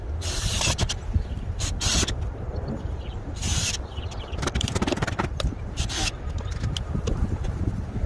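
Wind rumbling on the microphone, with several short hissing bursts of noise.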